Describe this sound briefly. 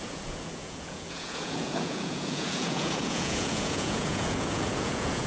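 Ocean surf breaking and washing in the shallows.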